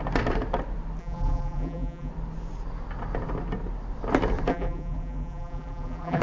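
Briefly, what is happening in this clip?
Marker and straightedge working on a whiteboard: a few short scraping strokes as lines are drawn.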